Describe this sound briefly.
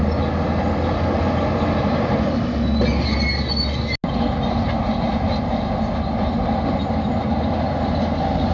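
Shantui crawler bulldozer at work pushing crushed rock: its diesel engine runs steadily under load while the steel tracks squeal and clank.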